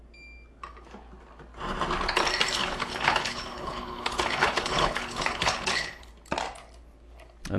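Ice cubes clattering into a glass for about four seconds, over a steady hum. A short high beep sounds just before.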